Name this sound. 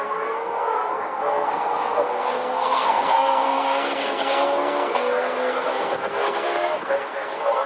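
race car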